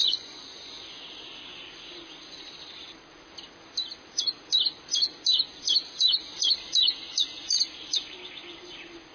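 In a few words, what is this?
bird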